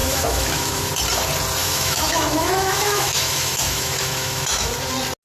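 A metal spatula stirring and scraping poha with peanuts in a kadai over a steady sizzle, with about ten sharp clacks of the spatula against the pan. The sound cuts off abruptly near the end.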